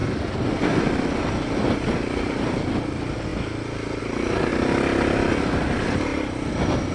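Suzuki DR650 dirt bike's single-cylinder four-stroke engine running steadily while riding along a gravel track, getting louder about four and a half seconds in as it is given more throttle. A few short knocks are heard along the way.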